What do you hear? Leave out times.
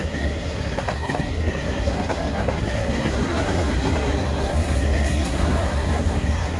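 Freight cars of a fast-moving train passing close by: covered hoppers, boxcars and tank cars with steel wheels running over the rails. The rumble is steady and loud, with a few brief high-pitched flares.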